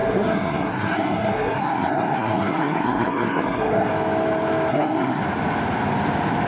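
Steady engine drone with a few held tones that change pitch about five seconds in. The sound drops out for a moment near the end.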